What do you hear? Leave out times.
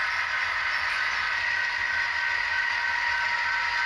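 HO scale model diesel locomotives and trains running on the layout track.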